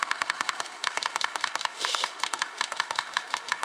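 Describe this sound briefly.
Bicycle mini hand pump worked quickly to reinflate a slowly leaking road-bike tyre.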